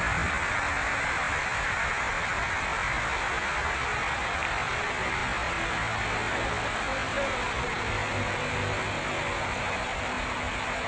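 Large public fountain's water spray hissing steadily, with a faint low rumble underneath.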